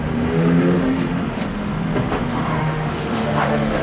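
City street sound: passing car traffic with indistinct voices.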